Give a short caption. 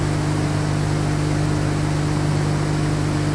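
Steady electrical mains hum over an even hiss, unchanging throughout, with no working sounds in it.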